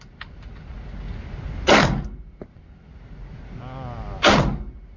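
Two pistol shots fired downrange about two and a half seconds apart, each a sharp crack with a short ring-out.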